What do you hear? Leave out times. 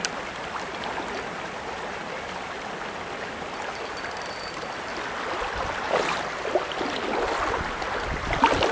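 Small stream's water running with a steady, even rush.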